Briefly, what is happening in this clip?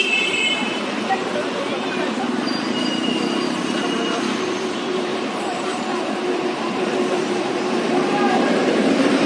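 Busy street traffic noise with vehicles idling and moving.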